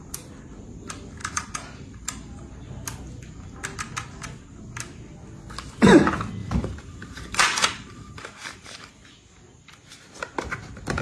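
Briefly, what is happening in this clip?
Handheld price-labeling gun clacking as its trigger is squeezed.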